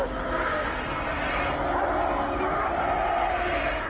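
A dog growling and giving a few short barks or whines over a steady low rumble.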